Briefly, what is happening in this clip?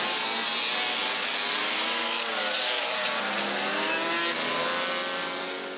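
A pack of classic racing motorcycles revving and accelerating away from a race start, many engine notes rising and overlapping.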